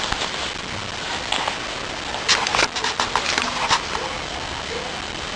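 Camera handling noise: a few small clicks and knocks over a steady hiss, bunched together about two and a half seconds in, with one sharper knock in the middle of the bunch.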